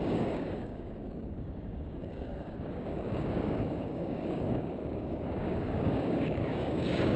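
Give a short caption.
Wind buffeting the action camera's microphone in paraglider flight.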